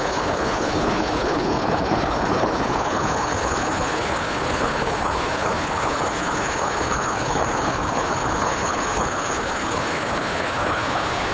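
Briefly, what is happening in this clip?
Skyhunter RC plane's electric pusher motor whining in flight, its pitch wavering up and down with the throttle, under a loud, steady rush of wind over the onboard camera.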